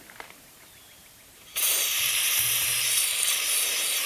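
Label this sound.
aerosol spray can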